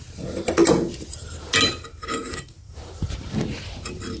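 Light metallic clinks and handling knocks as a metal square is set against a belt grinder's steel platen and work rest, with one sharper tap near the middle.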